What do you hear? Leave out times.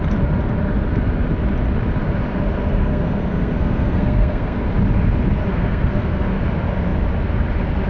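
Steady rumbling noise of a camera travelling along a paved trail: wind on the microphone and wheels on asphalt, with a faint steady hum underneath. A few light clicks come through it.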